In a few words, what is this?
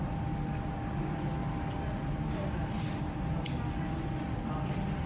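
eating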